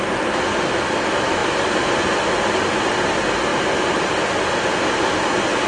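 Steady rushing noise inside a Boeing 737-800 flight deck on short final. A windshield wiper on low speed makes one brief swish right at the start.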